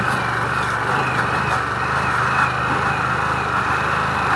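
Harley-Davidson Pan America's Revolution Max 1250 V-twin engine running steadily as the motorcycle is ridden off-road, under a steady hiss.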